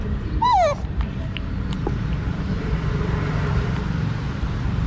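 A monkey gives one short, loud squeal about half a second in, sliding down in pitch, over a steady low hum.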